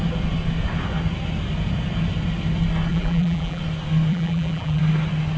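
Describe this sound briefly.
A steady low hum over a low rumble, with no other events.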